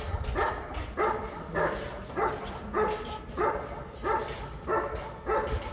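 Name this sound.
dog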